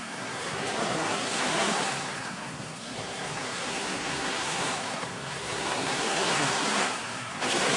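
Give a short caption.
Small lake waves washing up onto a pebble shore.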